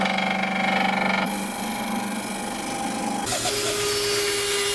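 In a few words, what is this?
power tools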